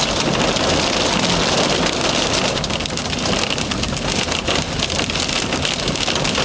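Hail and rain pelting a moving vehicle's roof and windshield, heard from inside the cabin as a loud, steady patter of many small hits, over the tyres running on the hail-covered road.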